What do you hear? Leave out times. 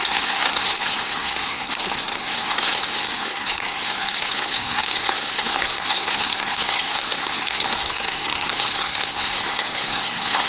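Bicycle tyres rolling over a crushed-gravel trail: a steady, fine crackling hiss.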